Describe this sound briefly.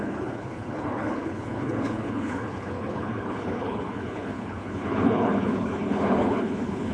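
Jet airliner flying overhead.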